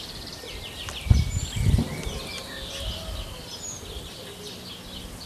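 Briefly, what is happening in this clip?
Small birds chirping and singing in the background, broken by a few short low thuds and rustles.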